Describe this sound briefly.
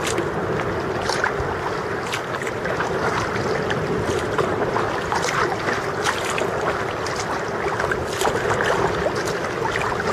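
Sea kayak paddle strokes and small waves splashing and lapping around the kayak hull, with many short, sharp splashes.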